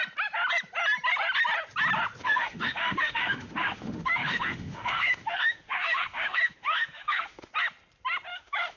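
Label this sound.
hunting dog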